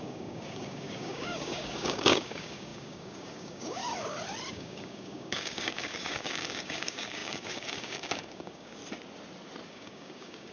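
The nylon door zip of an OEX Hyena II tent is drawn along in one rasping run of about three seconds, starting a little past the halfway mark. It comes after a single sharp knock about two seconds in, the loudest sound.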